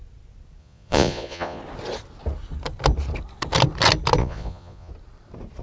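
One shot from a suppressed bolt-action .223 rifle about a second in, a sharp crack that dies away over about a second. About a second later comes a quick run of metallic clicks as the bolt is worked to eject the spent case and chamber the next round.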